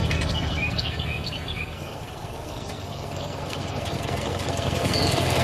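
Vintage touring car's engine puttering on a gravel drive, fading away and then growing louder again as a car approaches, with songbirds chirping briefly now and then.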